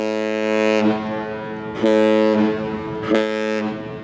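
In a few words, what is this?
ship horn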